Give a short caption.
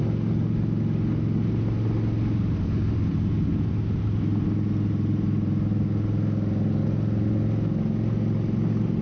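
Cruiser motorcycle engine running steadily at highway speed, heard from on the bike, under a steady rush of wind noise.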